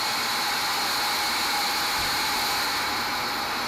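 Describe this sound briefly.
Sawmill band saw running loud and steady, cutting a small teak log.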